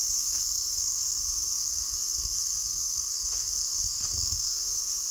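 Steady, high-pitched chorus of forest insects, with a low rumble beneath and a few soft knocks about half a second in and around three and a half to four and a half seconds in.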